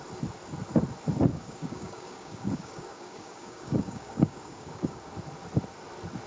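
Steady high-pitched insect chorus, with irregular short low thumps scattered through it, the loudest about four and a half seconds in.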